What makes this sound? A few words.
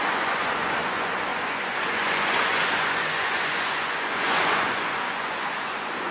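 wind and water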